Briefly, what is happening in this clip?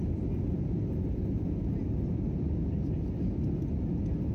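Steady cabin noise inside an Airbus A320-family jet airliner in flight: an even, deep rush of engine and airflow noise.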